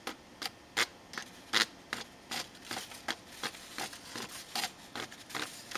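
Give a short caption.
Commodore 1520 printer/plotter plotting a spirograph.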